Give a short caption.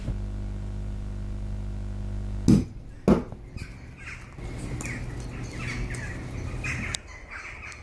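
Jackdaws calling.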